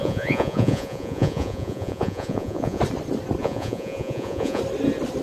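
Passenger train coaches' wheels running over rail joints and points, giving irregular clicks and knocks over a steady hum.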